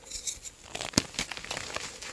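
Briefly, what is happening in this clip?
Blocks of gym chalk crushed and crumbled between the fingers: a continuous dry, crackling crunch with frequent sharper snaps as the chunks break into powder.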